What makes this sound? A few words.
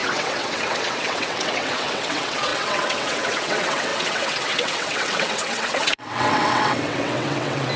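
bell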